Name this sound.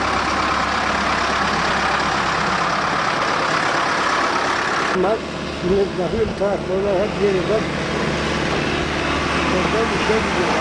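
tractor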